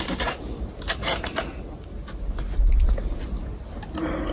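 Scissors snipping at a stiff plastic blister pack, with a few sharp clicks and crackles, most of them about a second in. A low bump near three seconds in.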